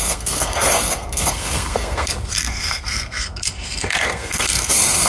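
Aerosol can of two-component (2K) polyurethane car paint spraying, hissing in short bursts as it is passed over the car roof in light coats. It pauses in the middle and starts again about four seconds in.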